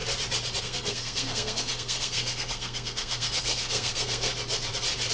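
Paintbrush scrubbing oil paint onto a canvas in quick, rapid back-and-forth strokes, a scratchy rubbing sound.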